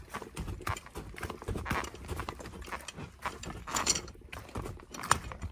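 Footsteps of a hiker walking at a steady pace on a dirt forest trail, each step a soft thud.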